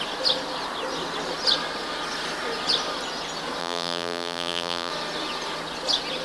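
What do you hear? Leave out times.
Small birds chirping outdoors.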